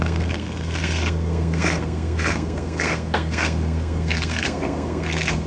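Grooming tools working through a small dog's matted ear fur: about ten short strokes at irregular intervals of roughly half a second, over a steady low hum.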